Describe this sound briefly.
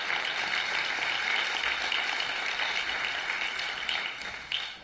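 Crowd applauding.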